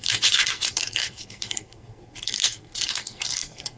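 Paper rustling and crinkling in many short scrapes as a stack of printed paper play money is handled and slid back into a paper envelope pocket of a handmade journal.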